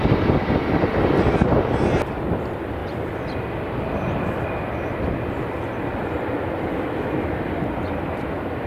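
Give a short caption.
Airbus A320 jet engines during a landing.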